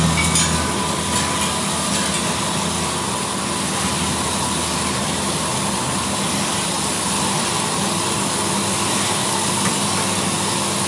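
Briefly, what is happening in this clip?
Freshly roasted coffee beans dropping out of the roaster drum into the cooling tray and rattling as the tray's rotating arms stir them.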